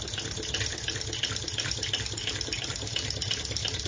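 Vintage Empire toy water pump, driven by a Tarot Stirling engine, splashing a stream of water from its brass spout into its small trough, with an even, repeating pulse from the pump's strokes. The engine is pumping the water with ease.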